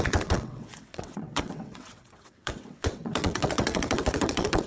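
An open hand rapidly slapping a mound of slime on a wooden tabletop: two fast runs of wet smacks, with a short pause of about a second between them.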